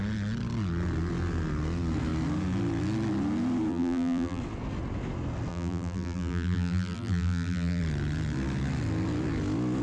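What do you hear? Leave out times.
A 2022 Kawasaki KX450's single-cylinder four-stroke engine heard onboard under race throttle, its pitch climbing and dropping again and again as the rider accelerates, shifts and backs off through the corners.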